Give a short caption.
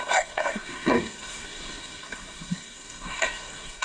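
A spoon stirring and scraping food in a hot frying pan.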